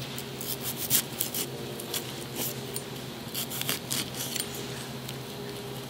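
Paring knife cutting around the stem of a green bell pepper: faint, irregular crisp snips as the blade goes through the flesh.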